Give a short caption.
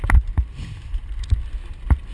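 Mountain bike rattling and clattering over a bumpy dirt trail, with frequent irregular sharp knocks, over a steady low rumble of wind on the microphone.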